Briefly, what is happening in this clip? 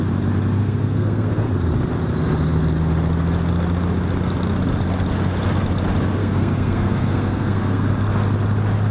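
Honda Valkyrie F6C motorcycle's flat-six engine running steadily on the move, with small rises and falls in pitch, under a constant rush of wind and road noise.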